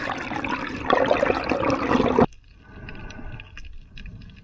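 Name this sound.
underwater water noise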